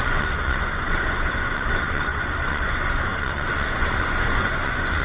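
Steady rushing noise of water pouring over a dam spillway.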